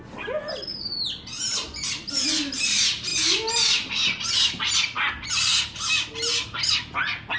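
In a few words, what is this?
monkey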